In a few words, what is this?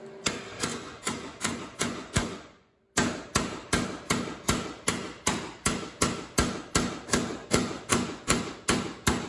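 hammer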